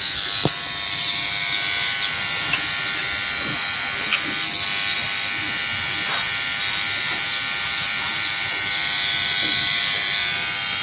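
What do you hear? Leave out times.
Homemade welder built from a salvaged amplifier transformer humming with a steady electrical buzz.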